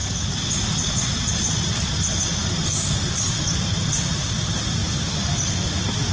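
Steady outdoor background noise: a low rumble with a constant high hiss, and faint short high ticks scattered through.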